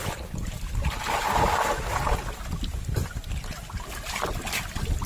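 Water splashing and churning, with many small irregular splashes, as a dense mass of trapped fish and squid thrashes at the surface inside a net, the water 'boiling' with fish.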